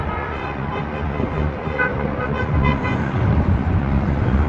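Distant vehicle horns tooting several times over the steady rumble of highway traffic, with the toots clustered about half a second in and between two and three seconds in.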